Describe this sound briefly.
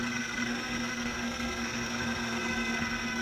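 Electric food processor motor running steadily at one speed, chopping and blending basil pesto.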